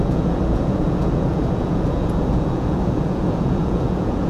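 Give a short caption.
Steady drone of an airliner's engines and rushing air, heard inside the passenger cabin during the descent, with a faint steady high whine above it.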